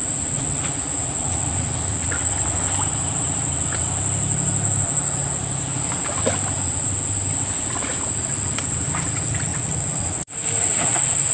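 A steady, high-pitched insect drone, with a faint low rumble and a few soft clicks and rustles beneath it.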